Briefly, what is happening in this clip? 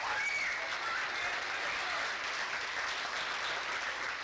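Large audience applauding steadily, with a few voices cheering over the clapping.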